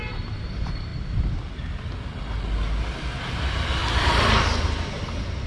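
A road vehicle passing on the street, its sound swelling to a peak about four seconds in and then fading, over a low traffic rumble. There is a short horn toot near the start.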